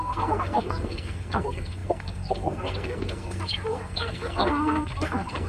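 A mixed flock of free-range heritage chickens clucking as they forage, with many short scattered calls and one longer drawn-out call about four and a half seconds in.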